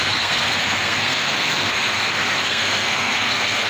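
Many Kaveri chicks peeping at once in a brooder, a steady chorus of short, high overlapping peeps.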